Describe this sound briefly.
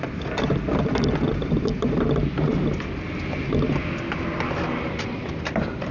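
Steel cattle-panel fencing (welded-wire livestock panel) rattling and clanking as it is lifted, flexed into an arch and seated on a wooden pallet base, with irregular clicks and several sharp knocks.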